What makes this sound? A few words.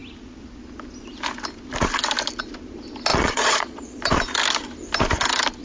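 mechanism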